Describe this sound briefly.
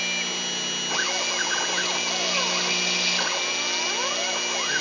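Stepper motors of a homebuilt three-axis CNC router whining in repeated rising and falling sweeps as the axes speed up and slow down through their moves. The sweeps sit over a steady high-pitched whine.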